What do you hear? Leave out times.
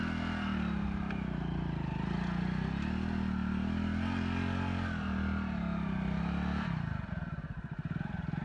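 Hero Splendor's single-cylinder four-stroke engine revving up and down again and again under heavy load, the motorcycle bogged in wet mud with its rear wheel spinning.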